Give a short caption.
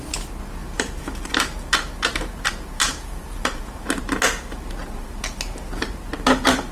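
Small screwdriver and screws being worked into a motherboard's M.2 SSD heatsink.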